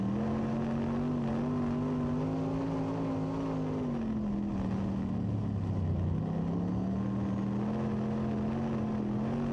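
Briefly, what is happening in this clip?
Dirt late model race car's V8 engine, heard from inside the cockpit at racing speed.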